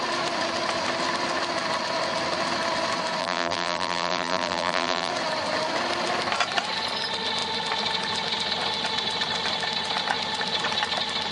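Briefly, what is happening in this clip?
A few light clicks.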